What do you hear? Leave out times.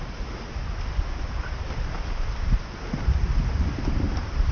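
Wind buffeting the action camera's microphone as a downhill mountain bike rolls fast along a dirt forest trail. Under it run the rumble of the tyres on dirt and the bike's occasional knocks and rattles over roots and rocks.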